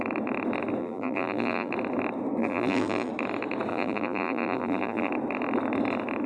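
Steady road and wind noise of a car driving along a highway at speed.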